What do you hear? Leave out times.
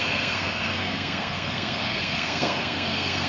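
Ambulance helicopter running on the ground, a steady turbine whine over a low hum.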